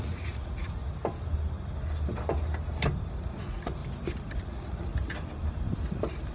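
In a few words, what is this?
hand tools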